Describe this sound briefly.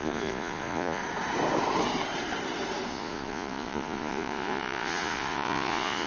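Street traffic on a busy road: cars driving past at speed and a modern low-floor tram running on its tracks, with a few faint high-pitched squeals.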